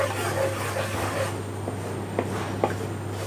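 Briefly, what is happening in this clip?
A spatula stirs milk in a nonstick pan, scraping the bottom, with a few sharp ticks where it knocks against the pan, over a steady low hum.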